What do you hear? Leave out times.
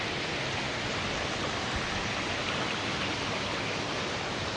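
Small rocky creek running, a steady even rush of water.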